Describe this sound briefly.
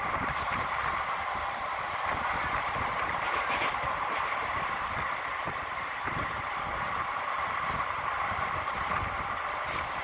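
A passenger train running at speed, heard from an open door or window of one of its coaches: a steady rolling noise of the wheels on the track with frequent knocks and rattles.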